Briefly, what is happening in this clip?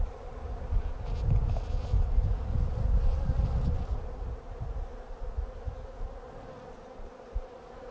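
Honey bees humming steadily over an opened hive, a dense colony hum with no break.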